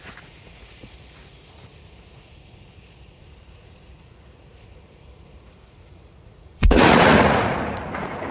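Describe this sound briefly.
"The King" firecracker from Fire Event.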